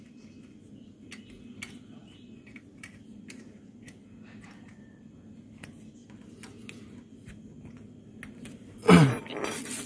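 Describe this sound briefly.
Metal clinking and scraping of a wrench being worked on a motorcycle starter motor's mounting bolts.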